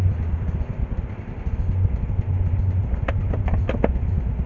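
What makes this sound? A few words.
rumble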